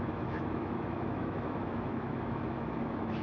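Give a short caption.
Semi truck's diesel engine running as the truck rolls slowly at low speed, a steady drone with a pitched hum.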